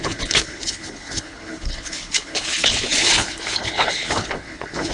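Sheets of paper and a card being handled and shuffled: scattered soft rustles and small taps, with a longer rustle about three seconds in.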